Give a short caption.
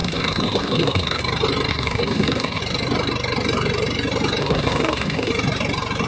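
Swaraj 963 FE 4WD tractor's diesel engine labouring as the tractor drives through deep sand.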